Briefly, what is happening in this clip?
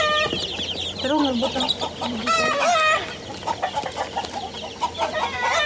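Chickens clucking and calling, a string of short pitched calls.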